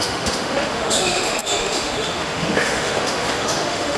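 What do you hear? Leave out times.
Sports shoes squeaking on a badminton court floor: many short, high squeals, one after another, over the steady noise of a large sports hall.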